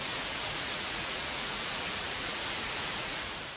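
Gray noise: randomized white noise processed through an equal-loudness curve so that all frequencies sound equally loud, playing as a steady, even hiss.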